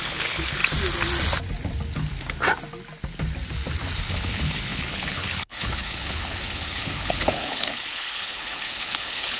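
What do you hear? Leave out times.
Floured, curry-seasoned chicken pieces frying in hot oil in a frying pan, a steady sizzle.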